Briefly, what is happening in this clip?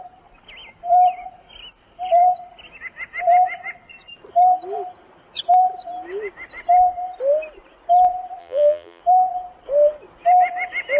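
Greater painted-snipe calling.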